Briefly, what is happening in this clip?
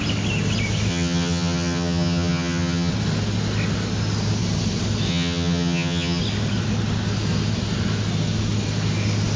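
Steady low electrical hum from the microphone's PA system.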